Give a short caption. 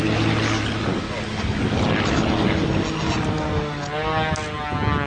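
Propeller engine of a single-engine aerobatic plane running hard overhead.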